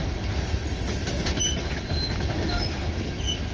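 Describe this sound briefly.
Freight train cars, covered hoppers and boxcars, rolling past close by: steel wheels clicking over the rail joints over a steady low rumble.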